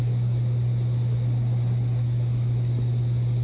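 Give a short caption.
Steady low hum from inside a moving car, recorded by a dashcam. It holds one unchanging pitch throughout, with faint road noise beneath it.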